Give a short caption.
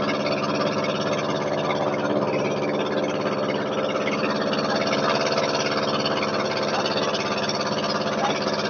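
Engine of a motorized outrigger boat (bangka) running steadily at an even speed.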